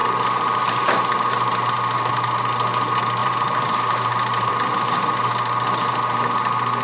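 Older garage door opener's electric motor running steadily as it drives the door down, a smooth mechanical hum with a click about half a second in. It cuts off suddenly at the end as the opener reaches its down limit and stops.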